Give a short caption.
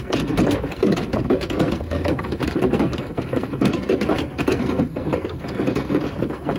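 Rain falling on the roof and windscreen of a parked Mercedes, heard from inside the cabin. The drops make a dense, irregular patter at a steady level.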